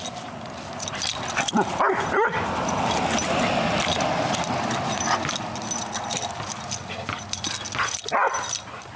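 Springer spaniel puppy giving a few short, high yips and barks while playing with a rooster: a cluster about one and a half to two and a half seconds in and another near the end, with a noisy scuffle in between.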